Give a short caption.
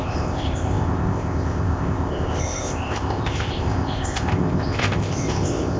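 Birds calling in short bursts over a steady low outdoor rumble, with occasional soft clicks and rustles of potting soil being pressed in around plants in a pot.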